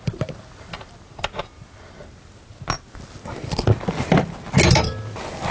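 Scattered small metallic clicks and scrapes as needle-nose pliers pull the locking pins and washers off a refrigerator compressor's rubber-grommet mounts: a sharp click about two and a half seconds in and a cluster of clicks near the end.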